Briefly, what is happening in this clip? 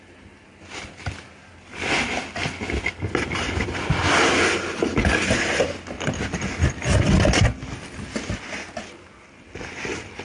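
Unboxing handling noise: plastic packaging and bubble wrap crinkling and rustling in bursts.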